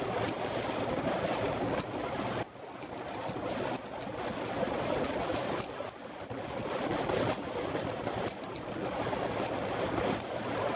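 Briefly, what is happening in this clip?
Wind rushing over the microphone of a handlebar-mounted camera on a moving road bike.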